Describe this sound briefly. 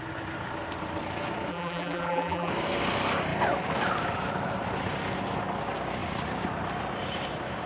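Town street traffic: a steady din of passing road vehicles.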